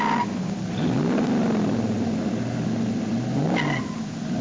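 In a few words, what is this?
car engine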